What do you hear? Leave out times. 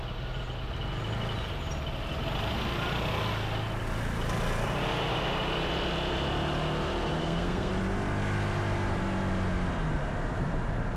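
Honda ADV160 scooter's single-cylinder engine running at low speed, heard from a camera mounted on the scooter, over road and wind noise.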